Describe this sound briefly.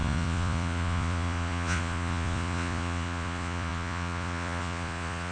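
Steady roar of a river in flood, fast muddy water rushing against and over a suspension footbridge, with a deep rumble underneath.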